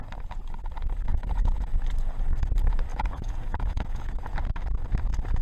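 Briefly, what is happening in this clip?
Mountain bike riding fast down a rocky gravel trail: heavy wind buffeting on the microphone over the crunch of tyres on loose stone, with frequent rattles and knocks from the bike over rocks.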